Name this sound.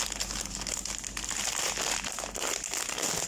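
plastic wrapper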